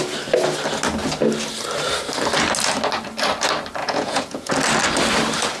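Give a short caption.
Front door being unlocked and opened, with repeated clicks and rattles from the lock and handle.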